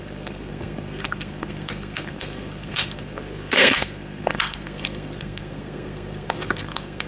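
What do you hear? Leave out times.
Sharp metallic clicks and snaps from the action of a full-metal HFC C96 airsoft gas pistol, its hammer and parts worked by hand.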